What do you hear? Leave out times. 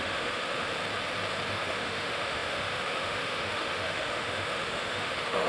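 Gas burner flame hissing steadily, with a low hum underneath.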